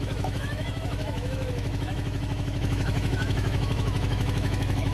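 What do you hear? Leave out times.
Engine of a motorized outrigger boat running steadily with a fast, even pulse, while passengers' voices are heard over it.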